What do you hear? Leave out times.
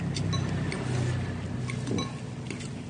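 Metal spoon and fork clinking and scraping against a ceramic bowl of bakso broth, a scatter of light, sharp chinks.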